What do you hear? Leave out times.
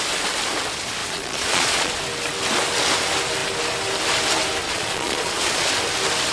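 Sea surf sound, a steady rushing wash that fades in from quiet and slowly grows louder.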